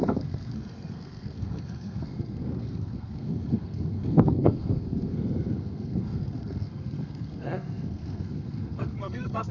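Steady low rumble of a moving vehicle carrying the camera up the road. A brief louder knock comes about four and a half seconds in.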